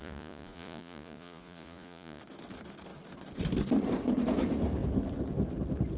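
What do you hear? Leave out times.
Steady rain falling on window glass, with a few sharp drop ticks.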